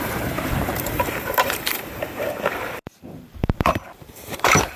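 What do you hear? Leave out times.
Boots crunching through deep snow with a wooden sled of logs dragging behind, a steady rustle.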